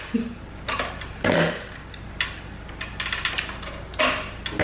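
Clatter of kitchen utensils: an electric hand whisk's metal beaters being handled over a plastic mixing bowl, with three louder knocks among small clicks.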